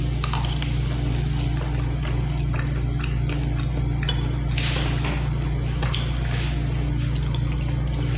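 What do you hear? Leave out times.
Wet chewing and light clicks of a metal spoon against a ceramic bowl of rice, over a steady low hum.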